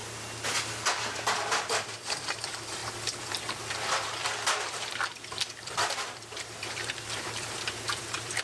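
Gloved hands mixing a large stainless steel bowl of cold noodles with thick chili sauce and young radish kimchi: a run of irregular wet squelching and slapping. A steady low hum sits underneath.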